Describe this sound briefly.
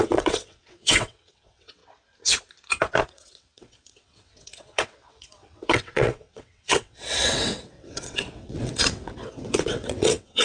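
Close-up crunching and chewing of young green tamarind pods dipped in plara sauce, in irregular bites with wet mouth clicks.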